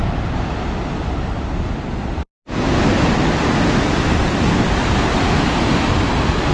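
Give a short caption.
Rough Indian Ocean surf breaking on a rocky shore, a steady rush of waves with wind on the microphone.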